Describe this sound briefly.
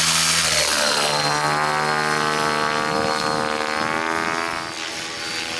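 Align T-Rex 600E Pro electric RC helicopter flying 3D manoeuvres.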